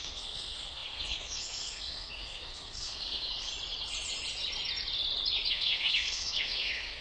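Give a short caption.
Many small birds chirping and singing, short overlapping calls.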